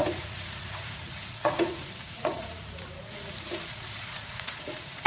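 Finely chopped onions sizzling in a nonstick frying pan as a spatula stirs them. A few short scrapes come through, and a louder scrape comes just before the end.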